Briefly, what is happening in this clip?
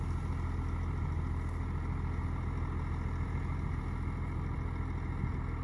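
Heavy diesel engine of earthmoving machinery running steadily.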